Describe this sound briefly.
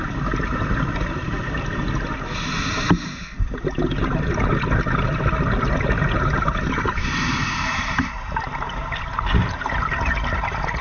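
Scuba breathing through a regulator underwater.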